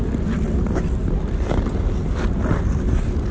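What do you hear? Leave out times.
Ice skate blades scraping and gliding over natural lake ice in repeated strokes, with wind noise on the microphone.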